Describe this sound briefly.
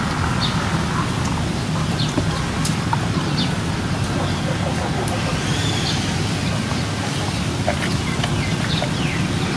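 Hands rubbing and rinsing squid in a metal basin of water, with small splashes and clicks, over a low steady hum.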